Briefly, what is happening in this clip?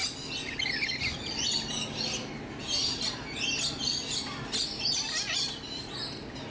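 Lorikeets chattering and screeching: a continuous stream of shrill, quick calls, many falling in pitch, with a few brief lulls.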